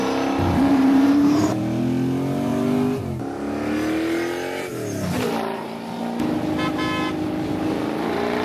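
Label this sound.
car engine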